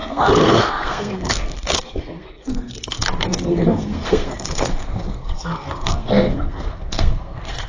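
A small sheet of paper being handled and pulled on a homemade paper-and-rubber-band cutter: irregular rustling and crinkling with several sharp clicks and snaps.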